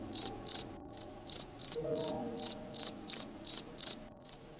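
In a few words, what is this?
cricket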